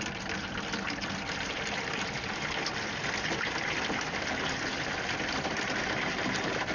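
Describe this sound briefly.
Rainwater being poured from a plastic jug into a plastic bucket.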